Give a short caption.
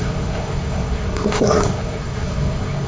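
A few faint, sparse computer mouse and keyboard clicks as values are entered and applied.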